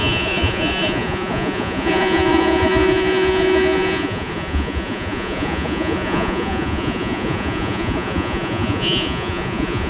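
Horns honking over a steady rumble of engines: a higher-pitched horn sounding for about a second and a half, then a loud, low two-note horn blast lasting about two seconds, and a short high beep near the end.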